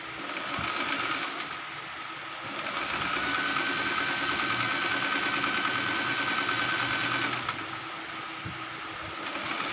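Domestic electric sewing machine stitching fabric in runs: a short burst about a second in, then a longer steady run with a motor whine from about three seconds in that stops near eight seconds, starting again near the end.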